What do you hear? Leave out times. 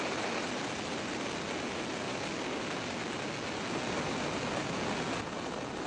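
Steady rushing noise of airflow and engines on an aircraft descending on final approach with its landing gear down.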